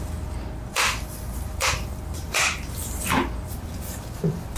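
Four sharp clicks, about one every 0.8 seconds, as stems of greenery are worked into a flower arrangement by hand.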